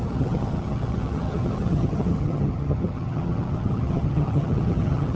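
Wind buffeting the microphone over the low, steady hum and rumble of a moving vehicle.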